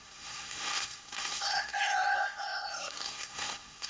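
A rooster crowing once, faint, a call of about one and a half seconds in two parts. A sharp click comes just before it.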